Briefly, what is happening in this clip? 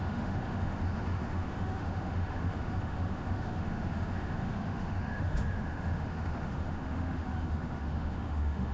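Scania OmniLink city bus from on board.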